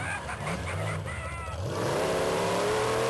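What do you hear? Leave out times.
Lifted pickup truck's engine revving hard and held at high revs while straining against the other truck in a truck tug-of-war.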